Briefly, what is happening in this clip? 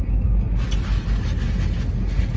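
A man biting and chewing food, with a few soft mouth clicks, over a steady low rumble inside a car.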